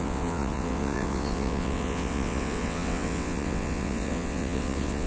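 Steady low rumble of idling diesel engines under a constant wash of noise, with no sudden events.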